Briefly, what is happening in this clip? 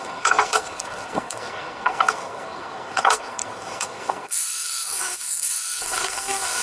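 Angle grinder cutting into a steel circular saw blade, first in short pulses.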